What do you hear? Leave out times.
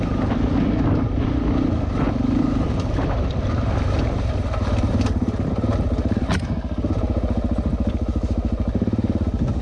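Single-cylinder dual-sport motorcycle engine running under varying throttle, heard from onboard the bike as it rides over a rocky trail, with a few sharp knocks from stones.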